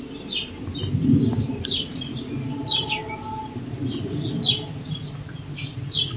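Small birds chirping: a dozen or so short, high chirps at irregular intervals, over a low steady background rumble.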